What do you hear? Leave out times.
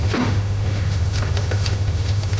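Plastic spatula scraping and knocking against the inside of a Thermomix's stainless steel mixing bowl as thick meat sauce is scraped out.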